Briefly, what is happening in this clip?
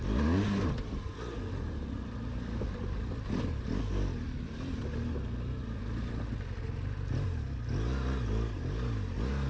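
BMW R1200GS Adventure's boxer-twin engine revving up and down again and again while riding off-road, over a steady noisy rumble. Knocks and rattles come through here and there.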